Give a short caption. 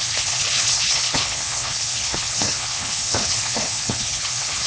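Sliced cabbage, carrots, bell pepper and onion sizzling in hot oil in a pan while being stir-fried with a wooden spatula, which knocks and scrapes against the pan again and again.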